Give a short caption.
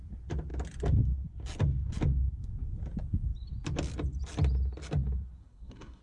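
Hand tool driving 6 mm bolts into a Fiat Scudo van's front door at the inner handle.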